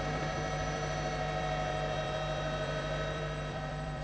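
Steady electrical hum: a low buzz with a stack of fainter steady tones above it, unchanging throughout.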